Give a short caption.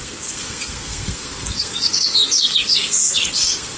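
Male double-collared seedeater singing.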